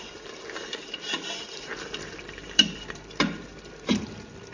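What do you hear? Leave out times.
Mooli gosht frying in a pot with a faint, steady sizzle.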